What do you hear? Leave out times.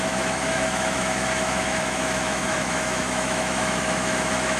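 Ford N-series tractor's four-cylinder flathead engine running steadily under way, heard from the driver's seat.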